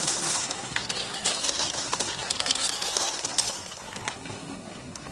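Mountain bike passing close on an asphalt road: a high tyre hiss scattered with clicks that fades out after about three and a half seconds, over a steady rumble of wind on the microphone.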